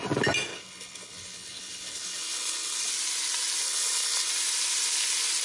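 Diced onion, carrot and celery sizzling in hot beef lard in an enamelled Dutch oven. Two knocks come about half a second and half a second in, then the sizzle grows louder and holds steady.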